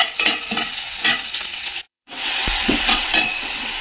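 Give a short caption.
Sliced onion and garlic sizzling in oil in a frying pan, with a spatula scraping and clicking against the pan as it stirs.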